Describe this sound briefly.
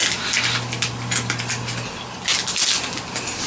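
Small plastic snack wrapper crinkling as it is handled, in scattered runs of light crackles.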